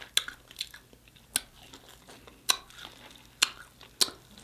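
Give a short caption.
Close-up eating of sauce-coated corn on the cob: wet chewing and lip smacking, with sharp irregular clicks and crunches as the kernels are bitten.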